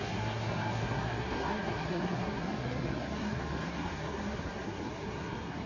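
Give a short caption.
NJ Transit commuter train pulling into the station and rolling along the platform as it slows.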